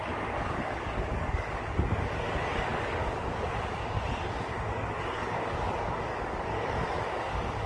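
New Holland combine harvester running at a steady working load as it picks up and threshes canola swaths: an even drone of engine and threshing machinery.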